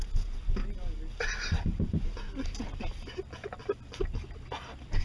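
Breathless, wheezing laughter and panting from people in a car, with knocks from the phone camera being handled.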